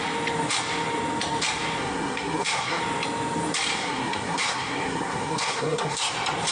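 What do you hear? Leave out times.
Power hammer striking a red-hot steel axe blank between its dies: repeated sharp blows in quick, irregular runs, over the steady hum of the running machine.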